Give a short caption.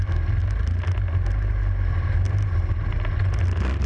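Racing kart engine running hard through a lap, heard from an onboard camera.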